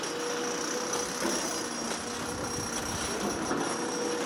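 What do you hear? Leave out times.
Caterpillar 336F LN excavator working, its engine and hydraulics running with a steady held tone.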